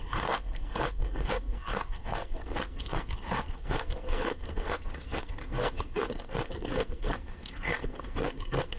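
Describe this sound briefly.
Hard frozen matcha ice being bitten and chewed close to a clip-on microphone: a dense, continuous run of sharp crunches and cracks.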